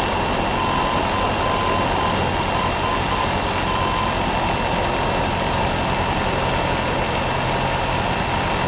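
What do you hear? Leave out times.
Cessna 172N in cruise flight: the steady drone of its four-cylinder Lycoming piston engine and propeller, mixed with airflow noise.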